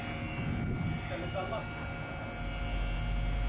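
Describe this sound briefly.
Powered overhead crane of an animal-ambulance body extending its beam out of the roof opening, its drive giving a steady electric hum.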